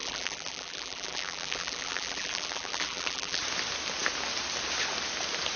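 Rain falling on forest foliage: a steady hiss with many small drops striking leaves, and a dull thud near the end.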